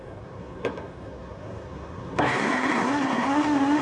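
A light knock about a second in, then a countertop blender switches on abruptly about two and a half seconds in and runs steadily at full speed, its pitch wavering slightly as it churns thick cooked beans and water into a puree.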